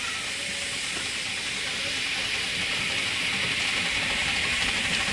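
7.25-inch gauge miniature steam locomotive hauling loaded passenger cars, coming nearer: a steady hiss of steam that grows louder, over a low rumble of the train on the track.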